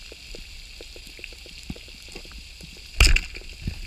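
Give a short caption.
Underwater sound over a coral reef: faint scattered clicks over a steady hiss.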